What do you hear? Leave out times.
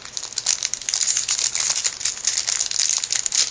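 The wrapper of a 2002 Topps Total baseball card pack being torn open and crinkled by hand.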